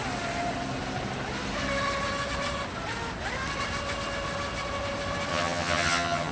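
Brushless electric motor (Leopard 3660 2550KV on 5S) of a radio-controlled Genesis catamaran speedboat running at speed: a steady whine that drops in pitch as the throttle eases early on, climbs again around halfway, and falls away near the end.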